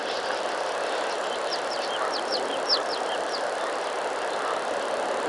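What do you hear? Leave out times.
Outdoor bush ambience.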